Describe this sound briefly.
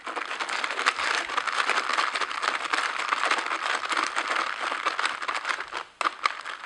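Ice cubes being crushed in a countertop ice crusher.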